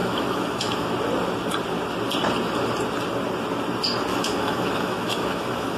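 Scattered soft clicks, about seven in all, of cooked mussel shells being handled and the meat picked out of them.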